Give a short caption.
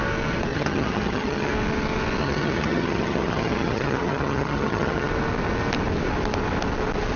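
Honda CBR600RR's inline-four engine at full throttle.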